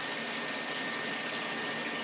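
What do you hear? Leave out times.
Hot water running steadily through a frozen yogurt machine's dispensing parts, flushing out leftover yogurt.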